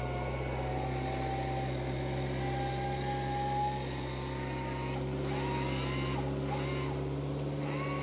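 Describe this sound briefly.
Off-road 4x4 vehicle engines running.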